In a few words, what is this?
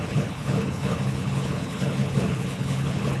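car engine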